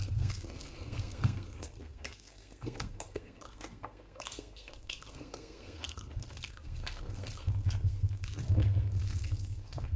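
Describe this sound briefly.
Close-miked eating by hand: fingers squishing rice into wet curry, with lip-smacking, wet mouth clicks and chewing.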